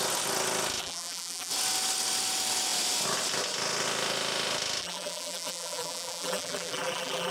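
Pneumatic nut runner running continuously on a large aircraft nut, a loud steady hiss and grind whose tone shifts about two and a half seconds in.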